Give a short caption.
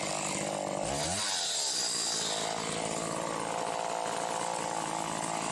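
Homelite 410 two-stroke chainsaw running at high speed while bucking an oak log.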